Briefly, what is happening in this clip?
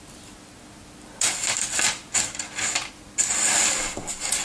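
Bracelets being handled on a table top: a single click.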